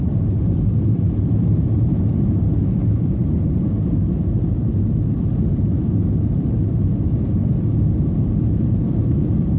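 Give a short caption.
Steady low rumble of a Boeing 737-900's CFM56-7B jet engines and airframe, heard from inside the passenger cabin while the aircraft is on the ground, with a faint high whine.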